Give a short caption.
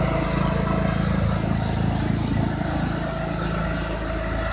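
Riding lawn mower engine running steadily under load as it tows a refrigerator on a rope across a lawn.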